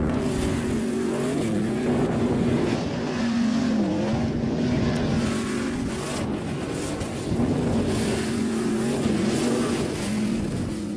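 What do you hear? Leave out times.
First-generation Ford SVT Raptor's V8 engine revving hard on sand, its pitch rising and falling again and again as the throttle is worked, over a constant rushing noise.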